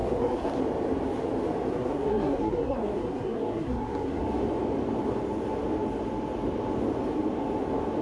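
Inside a C651 metro train car running between stations: a steady rumble of wheels on rail and running gear, with a faint steady whine joining about five and a half seconds in.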